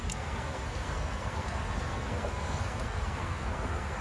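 A steady low rumble with a faint click about a third of a second in.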